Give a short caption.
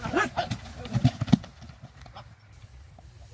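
A horse-drawn cart laden with paddy straw moving over dry, rough ground.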